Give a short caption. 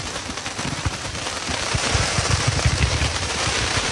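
Fireworks firing in a dense, unbroken barrage of rapid shots and crackle, like machine-gun fire, with low comets launched in quick volleys.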